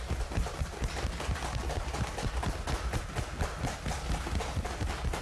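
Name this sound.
hand slapping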